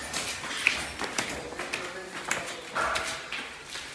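Footsteps on bare concrete stairs and floor: a series of irregular hard knocks.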